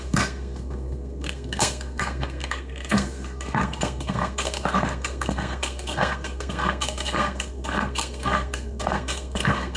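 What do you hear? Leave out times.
Handheld manual can opener piercing and cranking around metal cans, an irregular run of sharp clicks and crunches, with a steady low hum underneath.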